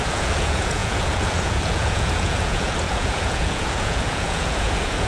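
Steady rushing of a flowing river over riffles, with wind buffeting the microphone as a low rumble.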